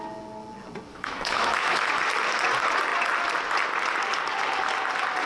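The last notes of a piano fade out, then an audience bursts into applause a little over a second in, steady clapping that keeps going.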